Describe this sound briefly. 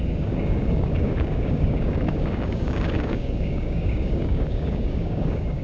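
BMW RT touring motorcycle riding along a gravel road, its engine running steadily under wind noise on the microphone.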